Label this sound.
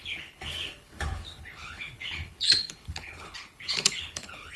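pencil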